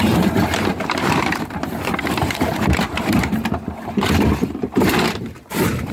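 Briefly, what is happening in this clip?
Gloved hands rummaging through rubbish: plastic bags and paper crackling and rustling, with irregular knocks and scrapes of hard plastic from a discarded printer being handled.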